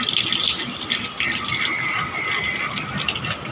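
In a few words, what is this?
birds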